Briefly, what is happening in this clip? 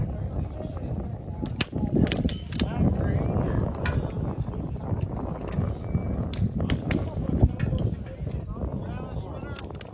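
Rimfire rifle shots fired during a timed course of fire.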